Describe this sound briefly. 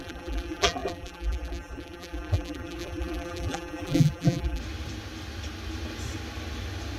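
Kitchen food-prep sounds: about eight scattered knocks and clunks of a raw chicken, pots and utensils being handled, over a steady low rumble.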